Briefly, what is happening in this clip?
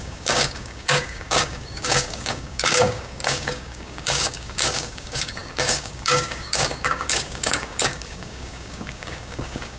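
Hot wood embers being scooped with a metal scoop into a cast iron grill: many light, irregular clinks and crunches of coals.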